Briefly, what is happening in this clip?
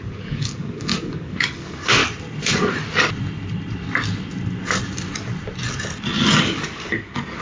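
Hands handling a cloth-backed sandpaper strip as it is wrapped around a wooden dowel: scattered rustles, scrapes and sharp crackles.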